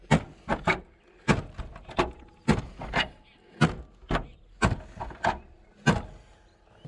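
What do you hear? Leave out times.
A Mora Companion HD knife with a Sandvik 12C27 stainless blade is stabbed tip-first through a car's sheet-metal hood again and again.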